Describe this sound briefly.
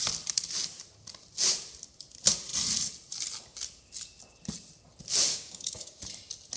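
Plastic shrink wrap being torn and crinkled off a cardboard engine carton, and the carton opened, in irregular bursts of rustling and tearing.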